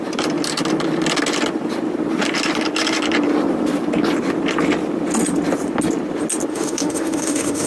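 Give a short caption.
Small metal clicks and light rattles of a lamp's metal harp, socket and ball finial being handled and fitted.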